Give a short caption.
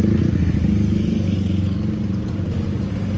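Street traffic.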